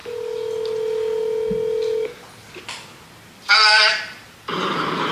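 Phone ringback tone on an outgoing call over speakerphone: one steady ring lasting about two seconds. About four seconds in there is a brief vocal sound, followed by a steady hiss of the open line.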